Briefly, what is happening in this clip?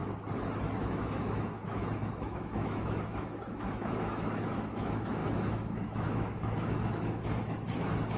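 Car engine and tyre noise heard from inside the cabin while driving, a steady low hum over road rumble that holds level throughout.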